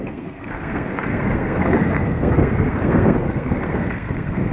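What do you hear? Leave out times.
Wind buffeting the microphone.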